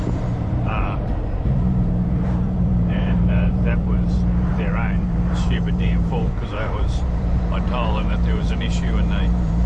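Kenworth truck's diesel engine running under way, heard from inside the cab as a steady low drone; its pitch steps up about a second in and dips briefly around six seconds in.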